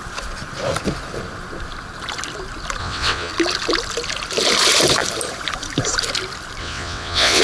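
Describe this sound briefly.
Water splashing in separate bursts as a hooked asp is brought in and landed.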